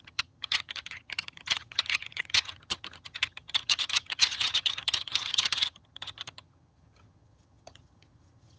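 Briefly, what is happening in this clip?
Squishy fidget balls squeezed and worked in the hand.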